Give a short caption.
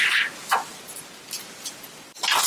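Rustling and light clicks from a cloth pouch, a lanyard and a USB cable being handled on a table.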